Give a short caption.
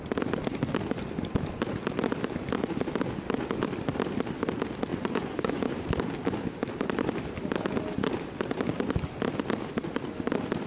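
Fireworks display: many aerial shells bursting one after another in a dense, unbroken run of bangs and crackling pops.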